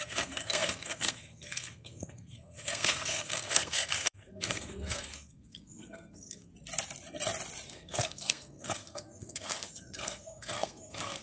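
Rohu fish being scaled against the fixed blade of a boti (floor-mounted curved knife): runs of quick rasping scrapes as the scales are stripped off.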